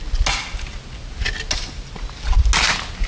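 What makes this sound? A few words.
shovel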